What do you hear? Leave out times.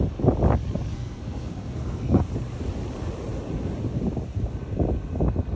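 Wind buffeting the microphone in irregular gusts, over the steady wash of surf on the shore.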